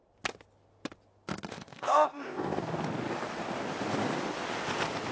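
Two sharp knocks and a brief clatter, then a short cry, then a steady rushing noise.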